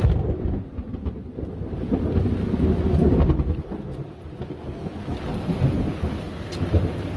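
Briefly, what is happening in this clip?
Rain falling with thunder: a steady hiss of rain.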